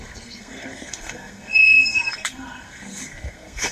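A single short, high whistled note about halfway through, followed by a sharp click, over faint outdoor background.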